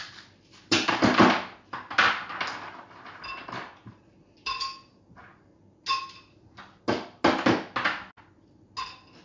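Ice cubes dropped into a glass blender jar onto fruit: an irregular run of clattering knocks and clinks, a few with a short ringing tone from the glass.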